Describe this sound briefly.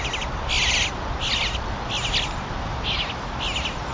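Bluebird fledglings begging: short, harsh calls repeated over and over in quick runs while the adult female feeds them.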